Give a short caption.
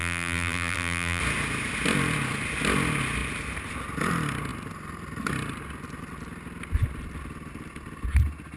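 Honda CRF450R's single-cylinder four-stroke engine revving up and down repeatedly under way, with heavy wind noise on the helmet-mounted microphone.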